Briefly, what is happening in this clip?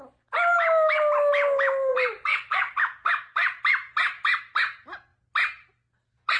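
Small fluffy dog howling: long high calls that slide downward in pitch, three of them.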